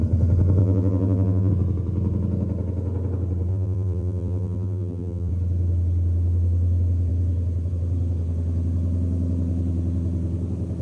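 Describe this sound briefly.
Ford Coyote 5.0 L V8 of a 2013 Mustang GT started for the first time through newly installed Kooks headers, high-flow cats and an X-pipe: a short crank.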